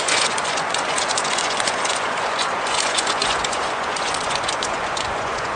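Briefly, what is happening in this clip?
Plastic zip-lock bag crinkling and crackling as bannock dough is squeezed and kneaded inside it, over a steady rushing hiss of wind.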